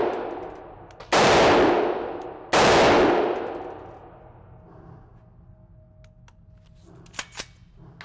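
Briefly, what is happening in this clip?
AR-15 pistol chambered in .300 Blackout firing four loud shots in an indoor range, each with a long echoing tail.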